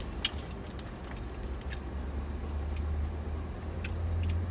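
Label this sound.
car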